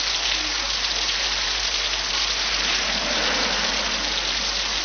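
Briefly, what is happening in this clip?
A shower running steadily, with water spraying from the shower head and splashing down over a person.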